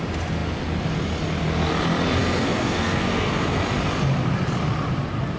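Steady traffic noise: a constant low rumble of vehicles with a wide hiss of road noise.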